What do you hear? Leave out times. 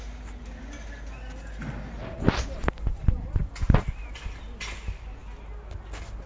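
Outdoor ambience with a steady low rumble and faint distant voices.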